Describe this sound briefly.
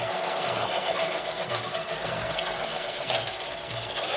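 Bowl gouge cutting the inside of a large oak bowl spinning on a Heyligenstaedt VB 36 lathe: a steady, rough hiss of wood being cut.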